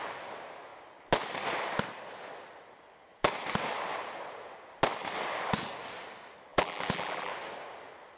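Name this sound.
fireworks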